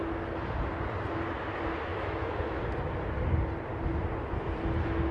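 Boeing 787-9 Dreamliner's jet engines at taxi idle, a steady rushing noise under a low rumble, with a steady hum that fades about a second in and returns near the end.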